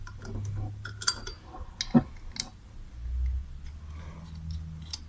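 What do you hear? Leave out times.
Scattered metal clinks, taps and knocks of hand tools and parts as a diesel turbocharger's fittings are unbolted and lifted off by hand.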